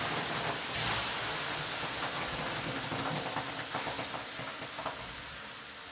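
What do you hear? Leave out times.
Water thrown onto the hot stones of a wood-fired sauna stove.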